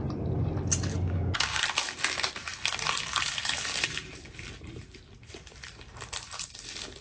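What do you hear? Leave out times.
Close-miked eating sounds: noodles being sucked in and chewed, with wet mouth noises.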